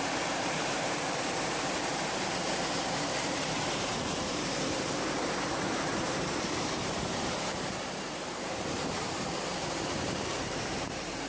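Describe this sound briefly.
Steady, loud running noise of a glass bottle frosting production line: a rushing hiss with a low machine hum underneath.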